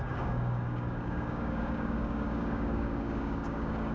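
Semi truck's diesel engine and road noise inside the cab while driving, a steady drone whose engine note changes about half a second in.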